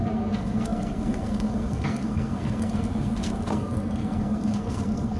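Potter's wheel spinning with a steady low hum, while wet hands and a wet cloth rub against a turning clay pot, giving faint wet pattering and scuffing; one sharper click about three and a half seconds in.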